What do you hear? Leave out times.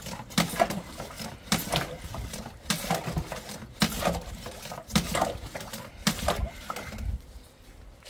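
Screw-together drain rods being worked along a blocked drain pipe.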